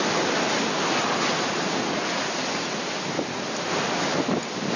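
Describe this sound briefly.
Super Typhoon Haiyan's (Yolanda's) wind and driving rain at landfall.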